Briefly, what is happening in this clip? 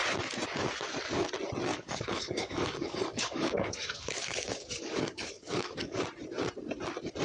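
Fast, continuous crunching and chewing of blender-crushed ice, a dense crackle of many small crunches, mixed with a metal spoon scooping the crushed ice from a plastic container.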